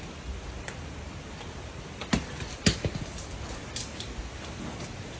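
Wind blowing through trees as a rain storm gathers: a steady rush with a low rumble on the microphone, broken by scattered sharp ticks and taps, the loudest a little past two and three seconds in.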